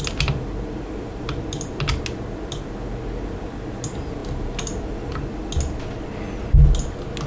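Computer mouse clicking, a dozen or so scattered clicks at an irregular pace over a faint steady hum, with one dull low thump about six and a half seconds in.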